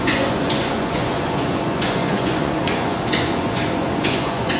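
A man doing mountain climbers on a rubber gym floor: quick, short scuffing hisses, about two to three a second, in an uneven rhythm as his feet drive in and out.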